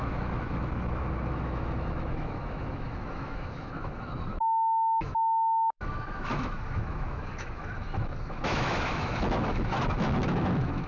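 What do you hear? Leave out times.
Car-interior road and engine noise from a dashcam.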